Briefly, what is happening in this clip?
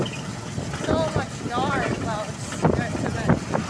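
Engine and road noise of a moving open vehicle, with a busy low rattle, and wind buffeting the microphone. A wavering, voice-like sound rises and falls several times over it.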